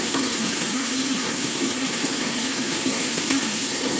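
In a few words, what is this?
faucet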